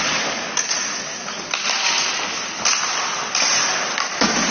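Ice hockey play sounds: skate blades scraping the ice, with sharp clacks of sticks and puck several times and a heavier thud against the boards near the end.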